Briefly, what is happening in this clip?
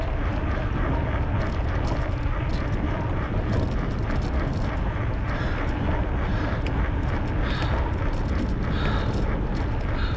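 Wind rushing over the microphone together with the running noise of an electric bicycle riding at speed, a loud, steady low rumble.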